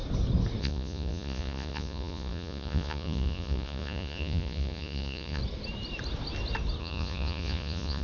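Outdoor background noise with a low rumble and scattered light clicks. In the middle a short, high, arched squeak or whistle repeats about seven times, a little more than one a second, with faint fast ticking above it.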